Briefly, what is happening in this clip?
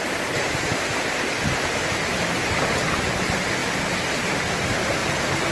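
Steady rushing noise of running water, even and unbroken.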